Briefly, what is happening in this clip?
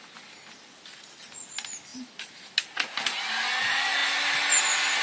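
A few sharp clicks and snaps.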